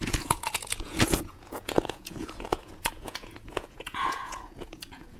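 People biting into and sucking on raw green lemon wedges close to the microphone, with a string of sharp wet mouth clicks, smacks and bites.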